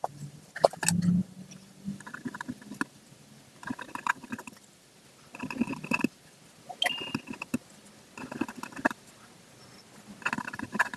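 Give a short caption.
Ballpoint pen writing on paper in short bursts, a word at a time, with brief pauses and small clicks between them.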